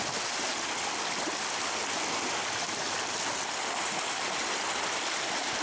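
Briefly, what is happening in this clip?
Small lake waves washing and lapping at the shoreline, a steady rush of water.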